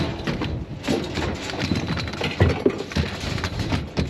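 Scrap metal clanking and rattling against a steel-mesh trailer cage as a metal frame is shoved in, with many irregular knocks and scrapes.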